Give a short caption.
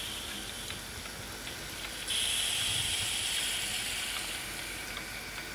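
Steam hissing from a PM Research model steam engine plant running slowly. The hiss is steady but jumps louder and drops back suddenly several times.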